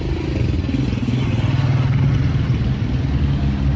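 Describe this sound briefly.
Road traffic on a busy city avenue: cars and vans passing, with a continuous low rumble.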